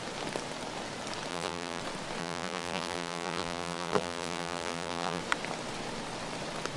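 Steady rain: an even hiss with scattered sharp individual drops landing close by, the loudest about four seconds in.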